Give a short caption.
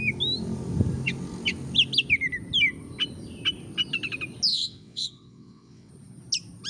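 Oriental magpie-robin singing: a varied run of sharp whistled notes and quick sweeping phrases, broken now and then by fast rattling trills.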